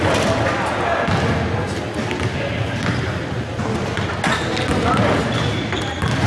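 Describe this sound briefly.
Basketballs bouncing on a gym floor, each bounce echoing in the large hall, over background voices.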